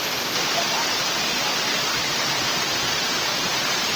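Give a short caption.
Water of a small rocky stream flowing in shallow cascades down sloping rock slabs: a steady, even rush of water that does not let up.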